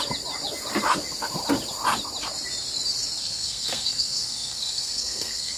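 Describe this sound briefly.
Steady high-pitched chorus of crickets and other insects.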